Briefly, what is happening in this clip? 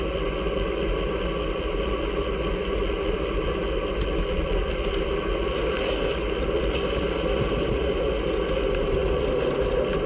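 Steady wind and road rumble picked up by an action camera on the handlebars of a moving road bike.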